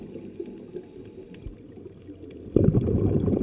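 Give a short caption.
A diver's exhaled breath bubbling out of an underwater regulator, heard muffled through a camera's waterproof housing. A quieter stretch comes first.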